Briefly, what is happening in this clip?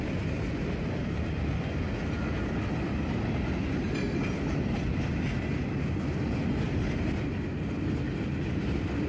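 Freight cars of a long mixed freight train rolling past close by: a steady rumble of steel wheels on the rails with clickety-clack over the rail joints. A few sharp clicks stand out.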